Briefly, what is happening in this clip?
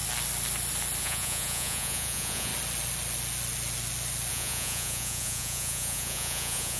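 DeWalt 4000 PSI gas pressure washer running. Its high-pressure water jet hisses steadily as it hits the concrete, over the even hum of its Honda GX270 engine.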